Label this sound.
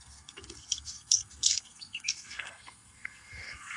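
footsteps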